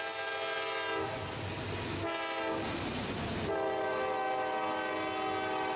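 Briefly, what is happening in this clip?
Locomotive air horn sounding long chord blasts over the noise of a moving train, with wheels clacking on the rails.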